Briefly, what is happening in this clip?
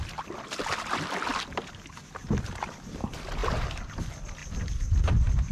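Water splashing and sloshing, with scattered knocks and an uneven low rumble.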